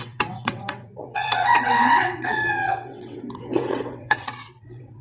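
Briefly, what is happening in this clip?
Spoon and fork clinking and scraping against a bowl again and again.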